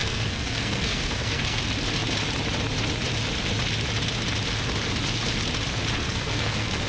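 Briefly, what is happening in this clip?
Steady wind rumbling on the microphone, mixed with the hiss of water rushing past the hulls of a Nacra 20 catamaran sailing fast downwind.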